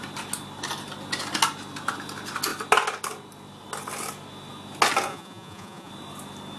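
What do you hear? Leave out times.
Clicks, taps and knocks of a carton and kitchenware being handled on a stone countertop.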